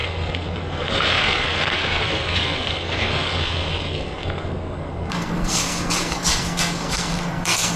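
Dry granola poured from plastic cups into yogurt parfait cups, a crackling rattle. About halfway through this gives way to plastic spoons stirring and scraping in plastic cups, many quick clicks and taps.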